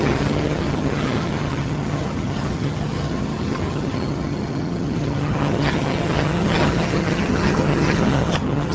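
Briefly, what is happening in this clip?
Ocean surf breaking and washing up a sand beach, mixed with heavy wind buffeting on the microphone.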